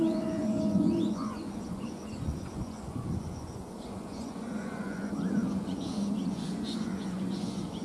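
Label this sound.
bird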